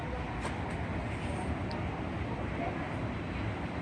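Steady low rumble of outdoor background noise, even throughout, with no distinct events.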